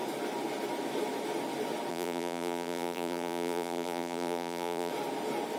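Steady, even background hiss of room noise with no distinct sound events.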